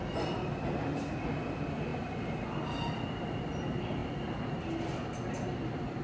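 R160 New York City subway train running through the tunnel, heard from inside the car: a steady rumble of wheels on rail with a thin, high wheel squeal and a few sharp clicks over rail joints.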